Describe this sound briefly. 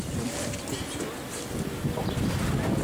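Wind buffeting the microphone, with faint voices.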